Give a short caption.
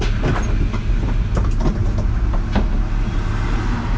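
Mercedes-Benz Citaro CNG city bus driving, heard from inside at the front: a steady low rumble of its natural-gas engine and tyres.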